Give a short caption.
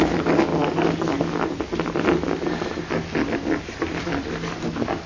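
Pet rats moving in a bubble bath: a continuous run of small, irregular splashes and pattering in the water, over a steady low hum.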